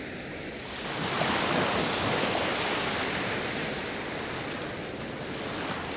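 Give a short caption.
Ocean surf on a sandy beach.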